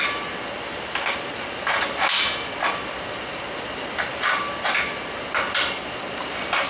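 Wrench clicking against the brass nut of a CO2 regulator as it is tightened onto an aluminium CO2 cylinder: about a dozen sharp metallic clicks at uneven intervals, some leaving a short ring.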